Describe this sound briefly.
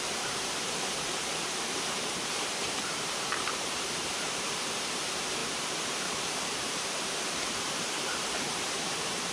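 Steady rush of river water flowing.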